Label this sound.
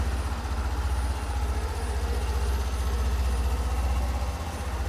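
scooter engine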